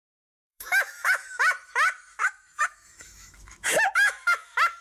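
About a second of silence, then a quick run of short, high-pitched yelping vocal calls, about three a second, each rising and falling in pitch, with a brief lull midway.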